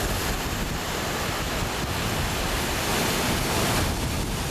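Sea surf washing and breaking around coastal rocks, a steady rushing noise, with wind buffeting the microphone.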